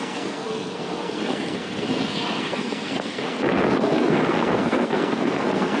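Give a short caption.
Streetcar turntable rotating a heritage trolley car.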